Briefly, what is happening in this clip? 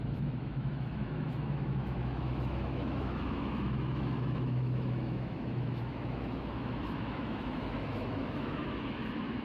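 Road traffic on a city street: cars driving past.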